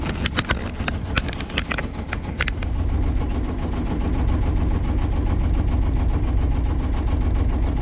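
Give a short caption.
A sailboat's auxiliary engine runs steadily as the boat motors slowly under power, a continuous low rumble.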